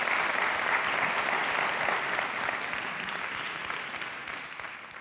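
Audience applauding, fading away toward the end.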